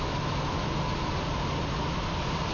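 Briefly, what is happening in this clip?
Helicopter in flight: a loud, steady drone of engine and rotor with a constant whine over it, unchanging throughout.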